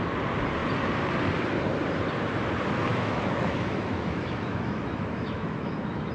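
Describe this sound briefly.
Outdoor ambient noise.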